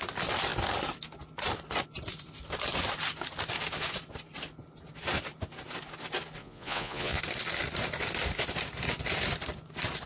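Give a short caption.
Broth boiling in a stainless steel pot while a wooden spoon stirs it, with irregular sloshing, scraping and knocks against the pot.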